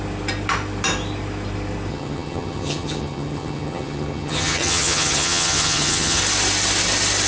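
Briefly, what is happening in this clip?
A few light knocks of kitchenware over a low steady hum.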